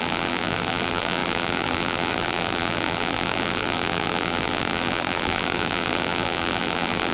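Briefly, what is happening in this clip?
Tiered cascade waterfall, water pouring over rock ledges in a steady, even rush.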